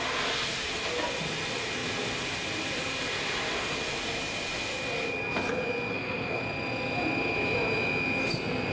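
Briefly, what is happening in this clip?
Container-making machine for 5-litre containers running, with a steady high-pitched whine.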